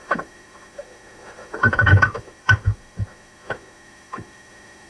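Knocks and rattles carried through an underwater camera housing as a large shark bumps and tugs at the bait arm of a baited remote underwater video rig: a dense cluster of knocks about halfway through, then a few single knocks.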